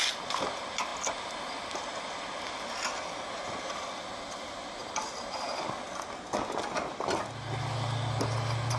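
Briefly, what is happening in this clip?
Sharp metallic clicks and clinks of steel tools against a hot iron bar and a steel bending jig held in a vise, scattered through.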